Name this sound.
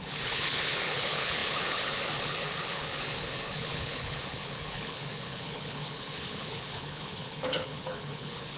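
sizzling pot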